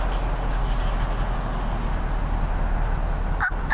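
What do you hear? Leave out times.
Turkey calling.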